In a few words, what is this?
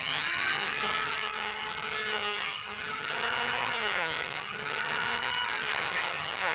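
electric planer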